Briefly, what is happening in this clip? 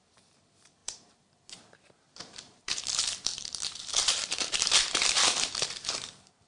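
A few faint clicks.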